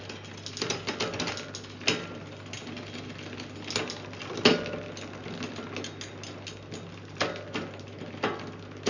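Mountain bike drivetrain turning over on a stand: the chain rattles and clicks over the rear sprockets, with a sharp clack every second or two as the rear derailleur, on its new gear cable, indexes the chain from sprocket to sprocket through the gears.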